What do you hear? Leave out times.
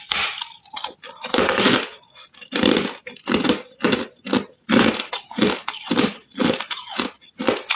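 Hard white ice being bitten and chewed.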